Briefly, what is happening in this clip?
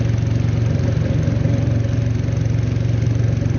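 A small boat's engine running steadily at an even speed: a constant low drone with a hum above it that does not change.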